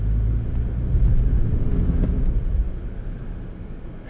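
Toyota FJ Cruiser's 4.0-litre V6 driving over snowy ground, heard inside the cab as a low engine and road rumble. The rumble swells about a second in and eases off over the last second or so.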